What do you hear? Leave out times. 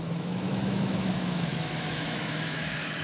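Toyota Land Cruiser V8 engine pulling hard up a steep dirt slope, its tyres churning and spraying loose soil.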